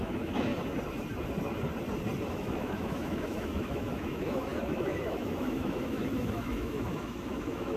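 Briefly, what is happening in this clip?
Steady rumble of a fishing boat's inboard engine running, mixed with wind and the wash of the sea.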